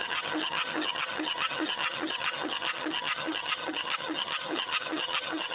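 Kubota B6100's three-cylinder diesel being turned over by its electric starter, without firing, for a wet compression test: a steady starter whine with a regular pulse a little over twice a second, stopping near the end. With oil in the cylinder the reading climbs sharply, the sign of worn piston rings.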